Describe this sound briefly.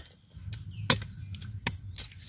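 Sugarcane being bitten, torn and chewed: a string of sharp, separate cracks and crunches as the fibrous stalk is bitten and its rind stripped.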